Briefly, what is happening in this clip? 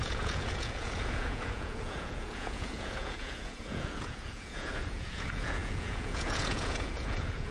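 Mountain bike descending a fast trail: wind buffeting the camera microphone and tyres rolling over dirt and rock, with the bike rattling and knocking over the bumps.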